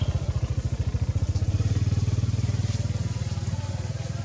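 A small engine, like a motorcycle's, running steadily with a fast even pulse, easing off a little near the end.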